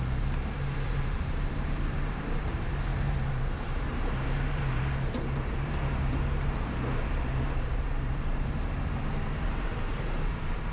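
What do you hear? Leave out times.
Diesel engine of a MAN LE280B 4x4 truck running as the truck moves slowly off.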